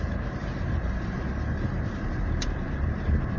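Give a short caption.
Steady low rumble of engine and tyre noise inside a car's cabin as it drives slowly along a street, with a few faint ticks.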